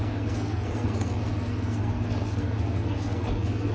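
A steady low hum, with a few faint light clicks and scrapes from a spoon spreading frosting on cupcakes in paper liners.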